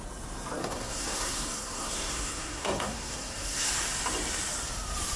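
Steaks sizzling on a hot grill after being flipped: a steady hiss, with one sharp click about two and a half seconds in.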